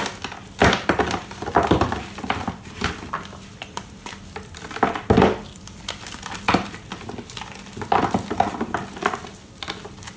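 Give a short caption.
Reformed gym chalk blocks crunching and crumbling as they are squeezed and broken apart by hand into a plastic tub.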